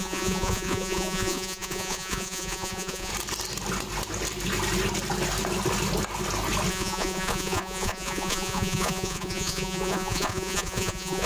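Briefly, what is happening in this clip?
Steady rush of running water, with a plastic spoon stirring thick dough and scraping and clicking against a stainless-steel bowl.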